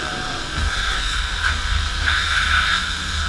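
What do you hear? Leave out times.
High-pressure car-wash wand spraying water onto a mud-caked vehicle.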